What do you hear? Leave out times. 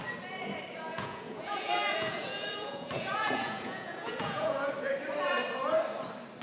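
Basketball game sounds in an echoing gym: the ball being dribbled on a hardwood court amid players' running feet. Voices of players and spectators call out throughout.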